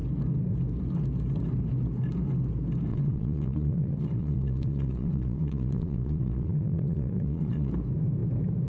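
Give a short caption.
Steady low rumble of a bicycle rolling along a paved road: tyre noise on asphalt and wind on the bike-mounted camera's microphone, even throughout.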